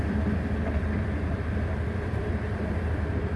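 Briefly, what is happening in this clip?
Farm tractor engine running steadily under light load as it pulls a mounted onion planting implement across the field, a constant low hum.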